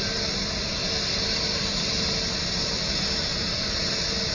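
Turbofan engines of an Airbus A320-family airliner running at idle as it taxis on the runway before take-off: a steady jet hiss with a faint, even whine that holds the same pitch throughout.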